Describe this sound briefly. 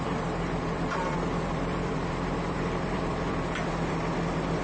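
Truck engine running steadily to drive a truck-mounted HDS loader crane's hydraulics while it handles pallets of concrete blocks.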